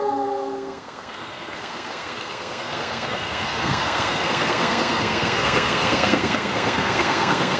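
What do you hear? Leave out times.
CC 206 diesel locomotive's horn sounding a long blast.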